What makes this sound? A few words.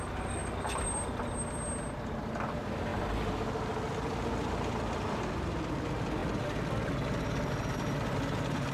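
car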